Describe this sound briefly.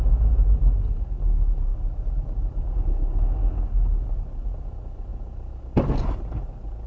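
Steady low rumble of a car's engine and road noise, heard from inside the cabin.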